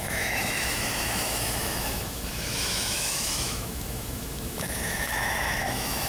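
A woman's slow, deep breaths in and out through the nose, faint and close to the microphone, three breaths in a row while she holds downward dog.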